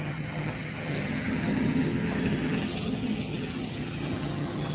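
Steady whir of a small electric motor and propeller, its pitch drifting up and down a little, with a faint high whine.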